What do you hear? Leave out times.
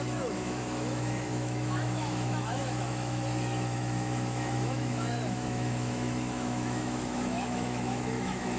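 Motorboat engine running at a steady, constant drone, with passengers' voices chattering over it.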